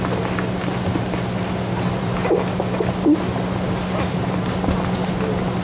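Newborn Airedale terrier puppies squeaking while nursing: three short squeaks about halfway through, the first one falling in pitch.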